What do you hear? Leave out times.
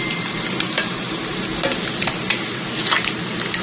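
Pandan-leaf-wrapped chicken deep-frying in hot oil: a steady sizzle with sharp pops and crackles scattered through it.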